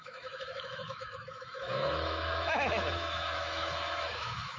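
Small outboard motor running on the boat doing the towing, louder for a couple of seconds from about two seconds in, with water washing past the hull.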